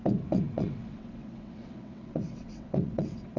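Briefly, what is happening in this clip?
Stylus writing on a touchscreen display: a run of irregular sharp taps as the pen strikes the glass, with faint scratchy strokes between some of them.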